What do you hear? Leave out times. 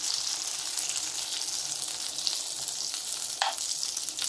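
Butter melting and sizzling in a hot pan: a steady crackling hiss as it foams. A spatula stirs it, with a few short knocks against the pan.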